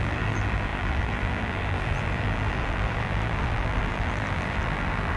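Airbus A319 airliner's jet engines on landing, heard as a steady rumble with hiss.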